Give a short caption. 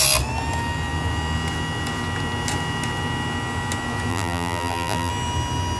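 Chicago Electric bench chainsaw-chain sharpener.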